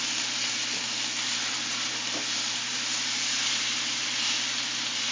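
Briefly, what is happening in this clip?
Pork belly cubes and chopped garlic sizzling steadily in oil in a steel wok over a gas flame, stirred with a spatula; the pork is giving off its water as it browns. A steady low hum runs underneath.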